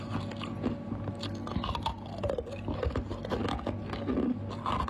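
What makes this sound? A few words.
ice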